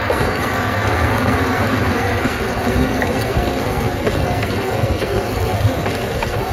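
Steady wind rush and tyre noise from a bicycle rolling along a paved road, with a low rumble and a faint wavering whine.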